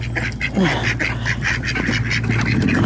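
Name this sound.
duck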